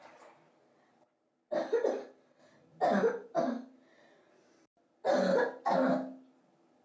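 A person coughing close by: three bouts of two coughs each, about a second and a half apart.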